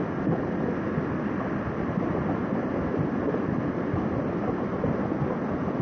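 Wind rushing over a motorcycle rider's Sena SMH10 helmet headset microphone while riding, a steady muffled rush that stays even throughout.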